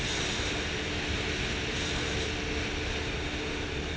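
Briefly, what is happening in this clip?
Jet boat's engine running steadily at speed, with a rush of water and wind.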